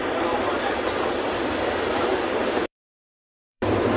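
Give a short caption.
Steady running noise inside a moving city bus: engine and cabin rattle as it drives.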